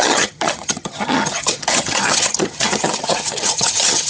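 Plastic shrink wrap on a trading-card box crinkling and tearing as it is ripped open, a rapid irregular crackle.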